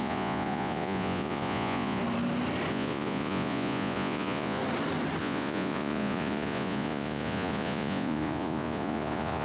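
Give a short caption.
Several Heritage Stockcar F1 V8 engines racing together on a short oval, the pitch climbing and falling as the drivers lift and accelerate through the turns. Tyres squeal briefly now and then.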